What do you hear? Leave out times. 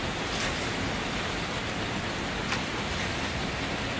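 Steady rain falling, an even continuous hiss.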